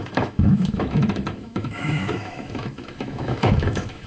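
Small clicks and scrapes of heavy stranded cable being worked into a tight screw terminal on a Midnite Solar charge controller, with two sharper clicks near the end.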